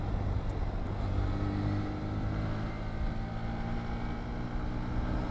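Bajaj Pulsar NS125's single-cylinder engine running at steady road speed, with wind rushing over the microphone.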